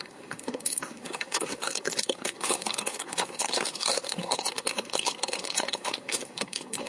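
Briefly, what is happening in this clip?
Irregular light clicks, taps and rattles as the chassis of a Triang Class 37 OO-scale model locomotive is handled and fitted into its body shell.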